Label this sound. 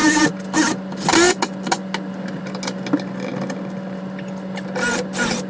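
cordless drill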